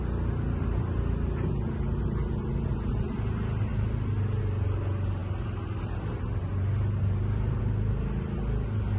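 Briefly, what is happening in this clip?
Small open-sided cart's engine droning steadily as it drives, with wind and road noise.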